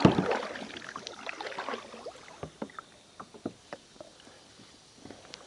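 Kayak paddling and handling sounds: a loud splash and rustle near the start, then scattered light knocks and taps as the aluminium paddle is handled against the inflatable kayak.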